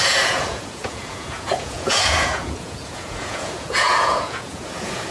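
A woman breathing hard from exercise: three forceful exhalations about two seconds apart.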